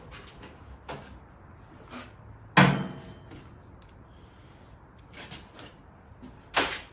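Knocks and clunks of hands and tools working around a motorcycle's carburetor, with two sharp, loud clunks about four seconds apart and a few fainter taps between.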